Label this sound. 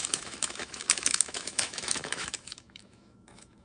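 paper wrapper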